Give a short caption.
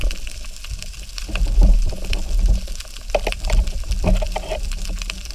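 Underwater ambience heard through a speargun-mounted camera: water swishing and a low rumble, with irregular crackling and a few louder knocks.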